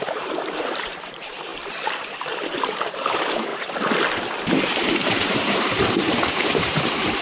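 Shallow creek water running, a steady rushing that gets louder about four and a half seconds in.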